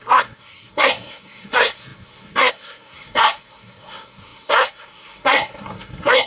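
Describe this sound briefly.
Small terrier-type dogs barking again and again at a coiled garter snake.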